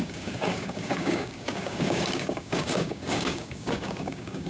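Cardboard toy box being handled: scattered light knocks, taps and rustles, with the loudest knock right at the start.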